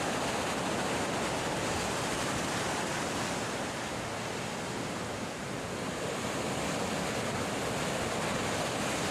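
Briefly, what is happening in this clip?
Sea surf breaking and washing over a rocky shore.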